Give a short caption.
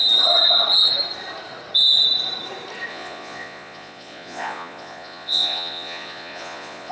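A wrestling bout in a large hall: about a dozen short, high-pitched squeaks at irregular intervals.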